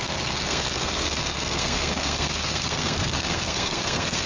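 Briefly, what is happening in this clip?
Heavy rain drumming on a car's windshield and roof, heard from inside the cabin, over a steady low rumble of tyres on the wet road.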